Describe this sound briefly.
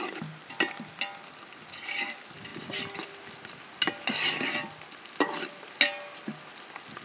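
Perforated metal skimmer stirring chopped onions and green chillies frying in a large metal cooking pot, scraping along the pot and knocking against its sides. Several sharp knocks set the pot ringing briefly.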